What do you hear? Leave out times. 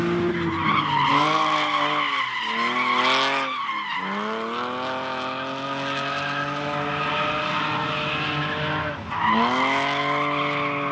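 Drift car engine revving hard, the revs climbing and falling again and again with sudden drops, over the steady rush of tyres spinning and skidding sideways.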